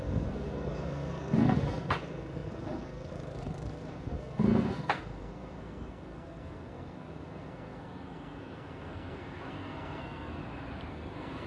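A small engine running steadily, with two sharp knocks about one and a half and four and a half seconds in; the engine sound eases slightly after the second knock.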